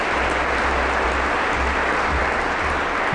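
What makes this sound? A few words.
applause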